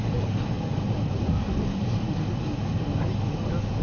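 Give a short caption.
Steady running noise inside an E751 series electric express train at speed: a low, even rumble of wheels on rails.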